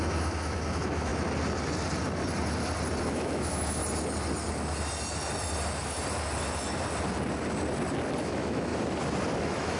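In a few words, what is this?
freight train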